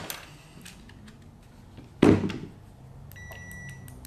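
Klein clamp meter's continuity beeper giving a steady high beep that cuts in and out as the test-lead tips are touched together, starting a little over three seconds in. The gaps are the meter failing to keep up. A single loud thump comes about two seconds in.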